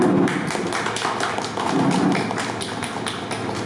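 A small group of people clapping, a dense, uneven patter of handclaps, with a faint steady hum underneath.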